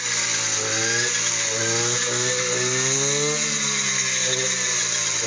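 Petrol brush cutter running at speed while clearing weeds. Its engine note climbs gradually and then drops back a little past the middle.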